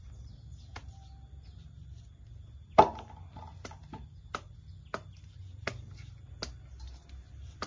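Knife strokes cutting and paring the skin off a root tuber: about eight short, sharp chops, roughly one every three-quarters of a second, the loudest about three seconds in.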